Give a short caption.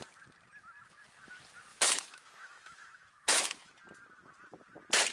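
A flock of geese honking and chattering without a break, over which a shotgun fires five shots.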